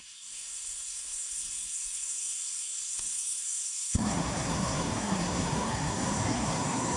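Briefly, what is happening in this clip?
Canister gas stove burning under a mug of water: a steady hiss starts after a moment.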